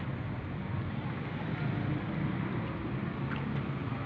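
A van's engine running at a steady idle close by, mixed with steady street traffic noise.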